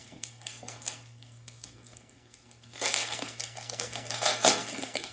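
Upper Deck Allure hockey card pack wrapper being handled and torn open, crinkling. It is faint at first and turns to louder, dense crinkling from about two and a half seconds in.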